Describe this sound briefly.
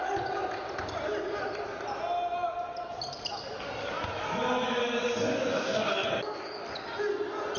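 Live basketball game sound in a gym: a ball bouncing on the hardwood floor among scattered knocks, with voices of players and spectators throughout.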